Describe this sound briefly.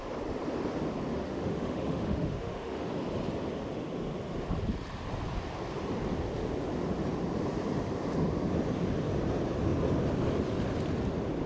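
Ocean surf breaking and washing over a rocky reef in steady, surging waves, with wind rumbling on the microphone.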